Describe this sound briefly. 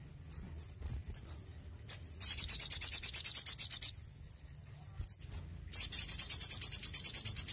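Male olive-backed sunbird singing.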